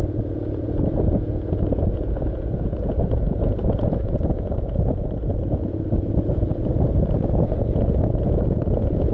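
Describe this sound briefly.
Honda NC700's parallel-twin engine running as the motorcycle rides a gravel track, its pitch drifting gently up and down with speed, mixed with wind on the microphone and the steady clatter and knocks of gravel under the tyres and suspension.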